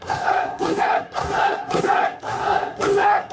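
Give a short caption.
Crowd of men doing sina zani matam.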